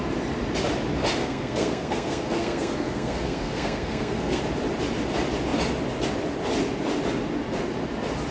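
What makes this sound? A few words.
subway train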